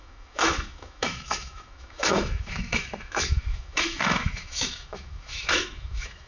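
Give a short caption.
Badminton rallies: rackets hitting a shuttlecock in short, sharp taps at irregular intervals, over a steady low rumble.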